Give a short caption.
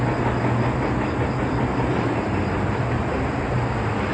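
Steady distant traffic noise from the busy elevated highways and rail lines below.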